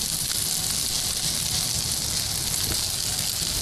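Steady sizzling hiss of a frying pan still on a portable burner.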